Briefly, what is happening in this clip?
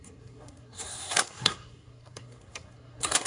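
A handheld power driver run in about a dozen short bursts, snugging valve cover bolts down one after another without fully tightening them. Light clicks of metal sound between the bursts over a steady low hum.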